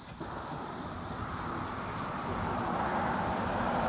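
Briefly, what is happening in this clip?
A steady high-pitched insect chorus from the shoreline trees.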